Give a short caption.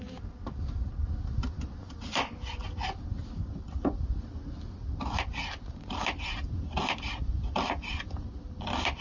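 Dry red onion skin crackling and tearing as it is peeled by hand: irregular sharp crackles and clicks.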